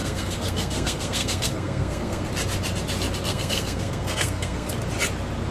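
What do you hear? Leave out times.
Sandpaper rubbed back and forth on a copper refrigerant tube at a refrigerator compressor, a quick, irregular scraping that scours the copper clean for brazing.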